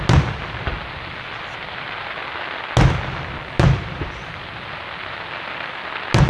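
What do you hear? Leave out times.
Aerial fireworks shells bursting.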